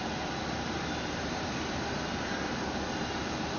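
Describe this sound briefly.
Steady whine and rumble of jet aircraft engines running.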